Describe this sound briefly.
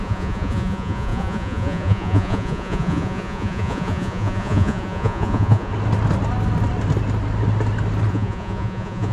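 Miniature park train running steadily, heard from an open passenger car: a continuous low engine hum with rolling noise from the wheels on the track.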